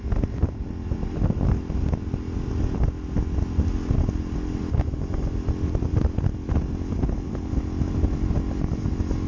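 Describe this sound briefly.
Honda Varadero 125's V-twin engine running under way at a steady note.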